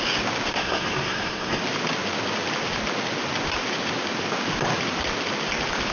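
Drawing tools clicking and tapping on card as dots are drawn: a handful of sharp, separate clicks, the loudest about four and a half seconds in, over a steady hiss.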